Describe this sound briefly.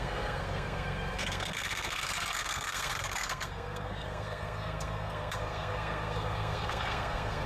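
A Claas Axion 960 tractor's six-cylinder diesel running steadily under load, pulling an eight-share plough through soil.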